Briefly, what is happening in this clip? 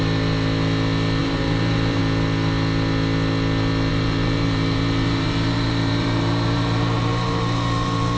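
Stock car's V8 engine at racing speed, heard from inside the cockpit, its pitch slowly rising and falling as the car laps the oval.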